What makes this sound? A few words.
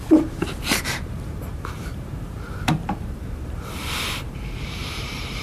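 woman coughing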